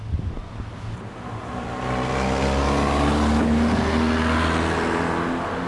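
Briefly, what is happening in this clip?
A vehicle drives past.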